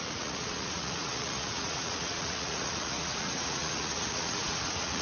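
Jute mill processing machinery running: a steady, dense mechanical noise that fills the whole range evenly.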